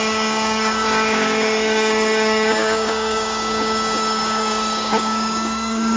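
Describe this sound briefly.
Battery-powered mini desktop vacuum cleaner running steadily, its small motor giving a constant hum as the nozzle is passed over a tabletop, with a few faint ticks of particles being sucked up.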